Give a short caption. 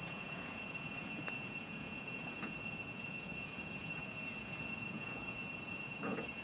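Steady, high-pitched insect chorus: a continuous shrill drone at two pitches, with faint scattered ticks in it.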